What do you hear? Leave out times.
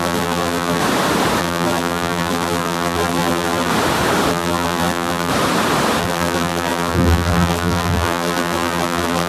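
Water pouring steadily over a stepped weir and rocky cascade, an even rushing noise.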